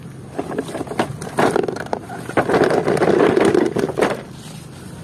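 Handling noise: a cardboard toy box rustling and knocking as it is set into a plastic basket. The knocks are busiest between about two and a half and four and a half seconds in.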